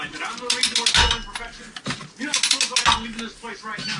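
Ratchet wrench clicking as it runs down the rocker arm bolts on a GM L76 V8's cylinder head, in two bursts of rapid clicks, about a second in and again about three seconds in.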